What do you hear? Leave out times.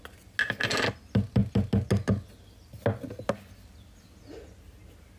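Powder compact and puff being handled: a short rattle.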